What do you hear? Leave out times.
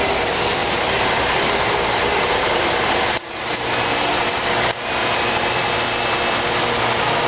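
Truck engine idling steadily, a constant mechanical running noise with a few steady tones, briefly dropping out a few times.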